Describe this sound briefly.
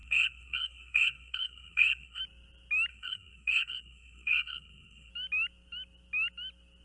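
Spring peepers calling.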